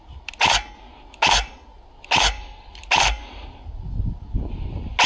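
Airsoft M4-style rifle firing single shots: five short, sharp cracks about one every second, with a gap and low rustling before the last.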